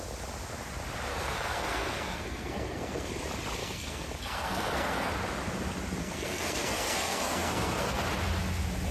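Small sea waves washing up onto a pebble beach and drawing back, in three surges a few seconds apart. The last surge, about seven and a half seconds in, is the loudest.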